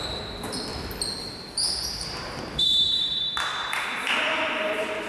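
Basketball shoes squeaking on a wooden gym floor during play, then one short blast of a referee's whistle about three seconds in, followed by voices in the hall.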